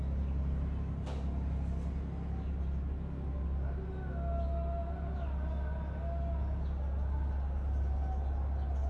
Istanbul, sur les hauteurs. Sons du Bosphore et d'un chantier proche. mai 2007
Beyoğlu/Istanbul Province, Turkey